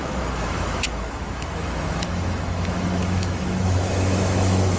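Steady road traffic noise with a low engine rumble. There is one sharp click about half a second in, and a few faint ticks after it.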